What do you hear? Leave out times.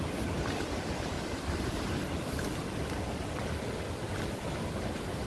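Steady rushing of water from a nearby mountain stream or waterfall, with a few faint footsteps on the stone path.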